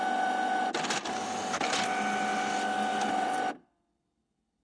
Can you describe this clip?
Sound effects > Objects / House appliances
Recording of the complete cycle of a Canon Pixma TS3720 all-in-one printer. To get this recording, the microphones were placed inside the edge of the printer. Then we set the printer off. Do not attempt this yourself without an expert assisting you, as I had a printers expert with me when setting this up.